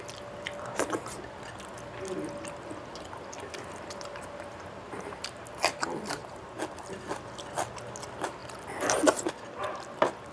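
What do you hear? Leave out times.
Close-miked eating by hand: chewing with repeated mouth smacks and wet clicks, and fingers squishing rice and curry on a plate. A faint steady hum runs underneath.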